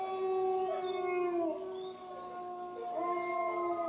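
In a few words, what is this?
dog howl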